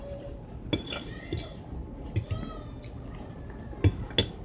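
Metal fork clinking and scraping against a ceramic plate while eating, a handful of sharp clinks, the two loudest close together near the end.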